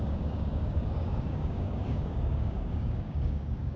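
Steady outdoor street noise with a heavy low rumble.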